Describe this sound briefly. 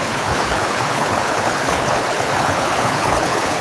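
Small creek running after rain: a steady rush of flowing water that swells a little and eases off.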